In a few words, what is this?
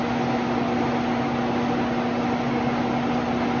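calf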